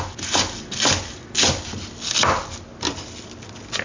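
Kitchen knife chopping garlic chives on a wooden cutting board: about five sharp chops roughly half a second apart, then a few lighter ones near the end.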